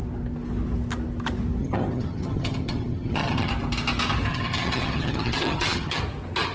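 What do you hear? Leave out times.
Footsteps and small knocks on a tiled station floor over a low rumble and a steady hum.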